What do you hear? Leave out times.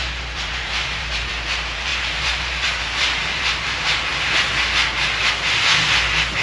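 Glover steam logging locomotive approaching slowly.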